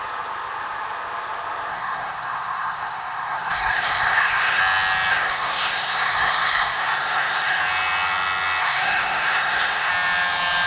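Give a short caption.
JoolTool sharpening system running.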